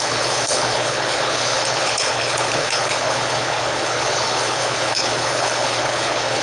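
A handful of short, light metallic clicks, the loudest about four and a half seconds in, as a screwdriver works the set screw of a slow-motion control cable on a German equatorial telescope mount. A steady low hiss runs underneath.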